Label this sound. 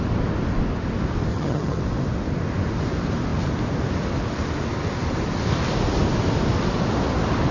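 surf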